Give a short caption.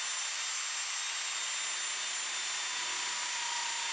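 Milling machine's end mill cutting along the edge of an aluminium plate.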